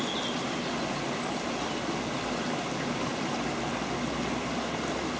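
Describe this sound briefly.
Stream water pouring over a small weir.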